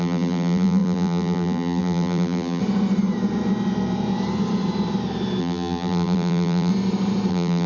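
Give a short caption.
Ankarsrum stand mixer running steadily, its bowl turning bread dough against the kneading roller: a steady motor hum.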